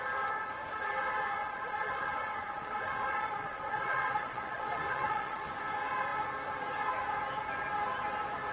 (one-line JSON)
{"title": "Bach Felippe de Roda Bridge, Barcelona Siren", "latitude": "41.42", "longitude": "2.19", "altitude": "22", "timezone": "GMT+1"}